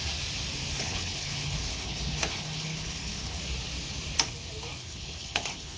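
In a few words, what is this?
frying food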